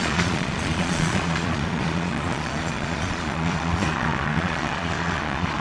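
SNCF Téoz train's passenger coaches rolling away along the track: a steady rumble of wheels on rail, with a few faint clicks over rail joints near the start and again about three and a half seconds in.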